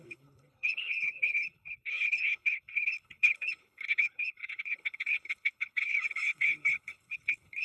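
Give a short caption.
Rapid, high-pitched duck calling.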